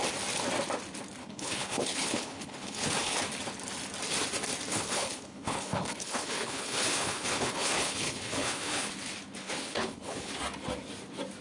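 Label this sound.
plastic wrap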